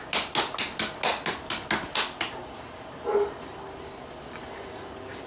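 Buñuelo dough being slapped back and forth between the palms to flatten it, about four sharp slaps a second, stopping about two and a half seconds in. A brief, higher sound follows about a second later.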